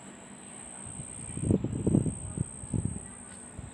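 Crickets chirping in a steady high-pitched drone. About one and a half seconds in, a louder irregular low rumbling with a few knocks lasts for roughly a second and a half.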